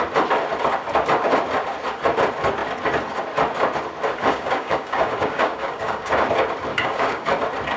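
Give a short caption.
Candy GrandO Simply-Fi front-loading washing machine tumbling a wet load during the main wash: laundry falling and slapping inside the drum and water sloshing, with the motor running.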